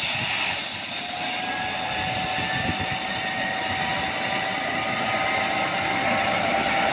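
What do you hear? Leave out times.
MD Explorer police helicopter's twin turbine engines running on the ground with the main rotor turning at idle: a steady turbine whine over a continuous rush.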